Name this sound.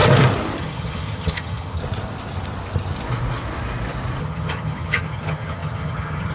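wood stove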